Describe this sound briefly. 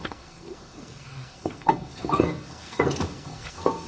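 Exhaust manifold being wrestled out from between the engine and the suspension.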